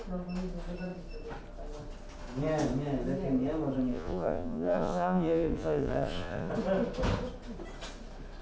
Jana III Sobieskiego housing complex - lottery point
ambience of a crowded lottery outlet. Retirees paying their bills and buying the lottery tickets. Stamp bang. Customers walking in and out, banging the door. Some joke with the clerk about the methods how to hit the jackpot. (roland r-07)